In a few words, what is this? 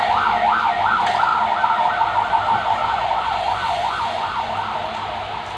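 siren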